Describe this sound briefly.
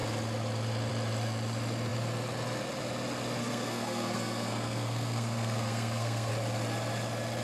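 International Harvester farm tractor engine pulling a weight-transfer sled at a steady, held pitch.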